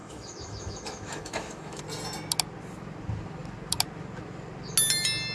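A desktop motherboard being handled on a silicone work mat: a dull thump as the board is set down, then scattered light clicks and knocks. Near the end comes a sharp metallic clink that rings for about half a second, over a low steady hum.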